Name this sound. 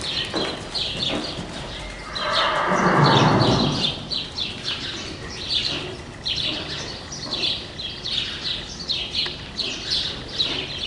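horse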